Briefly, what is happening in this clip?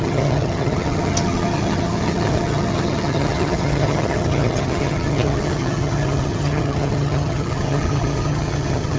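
A Cat Challenger 55 tracked tractor pulls an Underhaug 2600 potato harvester, giving a steady, heavy diesel drone mixed with the harvester's machinery noise.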